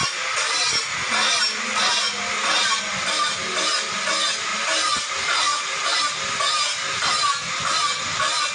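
Handheld angle grinder grinding the edge of a thick glass sheet: a loud, high, gritty whine that swells and fades in a steady rhythm, about every two-thirds of a second, as the tool is worked along the edge.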